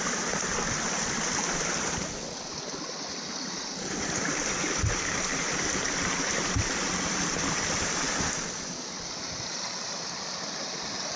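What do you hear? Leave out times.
Rushing water of a small creek tumbling over rocks.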